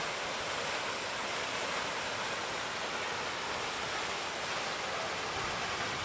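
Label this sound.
waterfall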